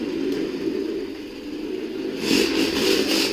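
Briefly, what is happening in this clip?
Small electric motor of a Drift Package Nano micro RC drift car whirring steadily as the car is driven.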